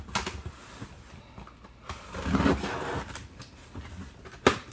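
Tape on a cardboard shipping box being cut and the box worked open: irregular scraping, rustling and tearing of tape and cardboard, with a sharp click near the end.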